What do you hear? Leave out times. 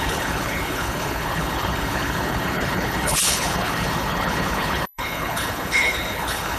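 Diesel engine of Pacific National NR class locomotive NR116 running with a steady low rumble as it pulls away from its uncoupled carriages.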